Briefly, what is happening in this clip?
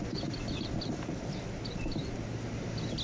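Silvereyes pecking at a seed cake on a wooden feeder.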